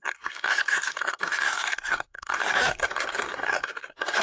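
Foil wrapper of a trading card pack crinkling and crackling as it is torn open by hand, with a short break about halfway through.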